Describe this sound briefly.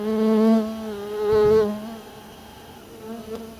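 A flying insect buzzing close to the microphone.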